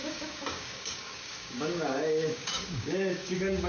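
A metal spatula stirring and scraping in a steel kadai of frying vegetable curry over a gas burner, with a steady sizzle and a few sharp clinks of metal on the pan.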